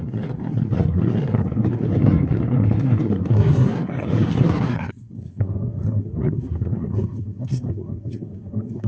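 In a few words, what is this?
wind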